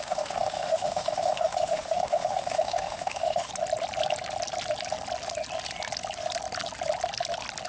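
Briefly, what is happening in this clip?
Water from a stoneware-jar cascade fountain pouring in thin streams from jar to jar and into the small pond below, a steady trickling splash.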